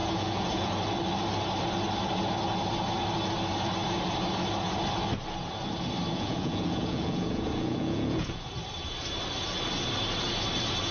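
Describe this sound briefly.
Fighter jet engines running at high power with a steady high whine, heard from inside the closed cockpit.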